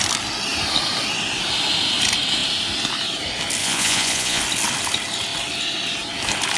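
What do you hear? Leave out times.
Shark vacuum running while its crevice tool sucks up small hard debris, which rattles and clicks irregularly as it is pulled into the tool.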